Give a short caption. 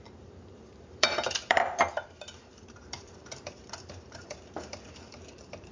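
A Danish whisk stirring thick quick-bread batter in a glass mixing bowl, as dry flour mix is folded into the wet ingredients.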